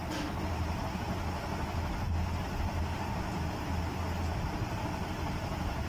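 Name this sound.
background noise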